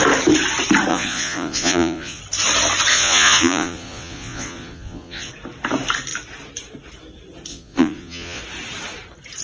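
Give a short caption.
Water sloshing and splashing in a plastic baby bathtub and being tipped out onto a tiled floor, in several separate bursts.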